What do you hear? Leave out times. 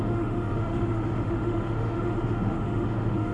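Cabin noise of a JR Kyushu KiHa 72 diesel railcar under way: a steady diesel engine hum over the running rumble.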